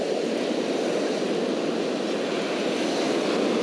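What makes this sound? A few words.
surf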